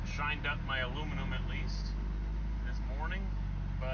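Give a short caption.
Semi truck's diesel engine pulling slowly, heard from inside the cab.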